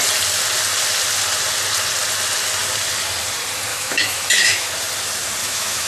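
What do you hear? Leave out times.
Mint leaves, sliced onion and green chillies sizzling steadily in hot oil on a medium flame.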